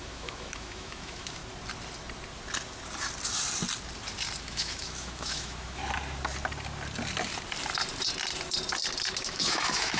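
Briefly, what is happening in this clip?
Raw fish pieces being mixed by hand with seasoning in a stainless steel bowl: wet squishing and crackling with small clicks.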